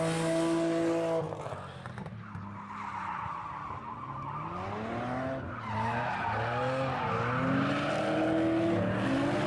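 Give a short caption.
Drift cars sliding around a track: engines revving hard in repeated rising and falling sweeps over continuous tyre squeal and skidding.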